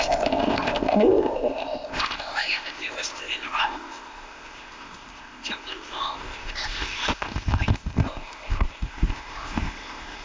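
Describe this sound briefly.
Water sloshing and splashing close to the microphone, with voices in the background.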